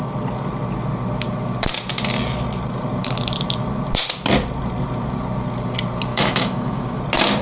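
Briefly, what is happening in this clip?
Red plastic pen bent by hand until its barrel breaks.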